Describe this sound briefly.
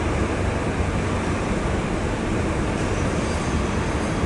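Steady, even din of a rail coach factory shop floor, machinery and ventilation noise filling the hall.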